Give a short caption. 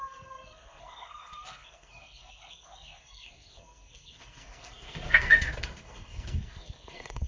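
Young Tre bantam cockerel clucking and calling.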